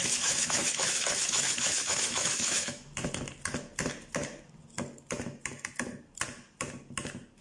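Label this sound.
whisk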